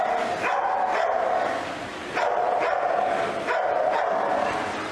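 Protection-trained dog barking repeatedly at a decoy, the barks coming close together.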